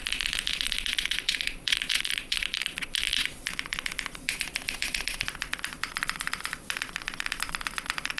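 Fast two-handed typing on an Extreme75 mechanical keyboard with KTT Strawberry linear switches and GMK doubleshot ABS keycaps: a dense, quick run of keystrokes broken by a few short pauses. It has the sound of a PE-foam-modded board.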